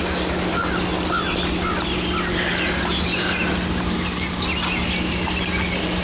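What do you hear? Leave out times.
A bird singing in short repeated chirps over a steady low hum.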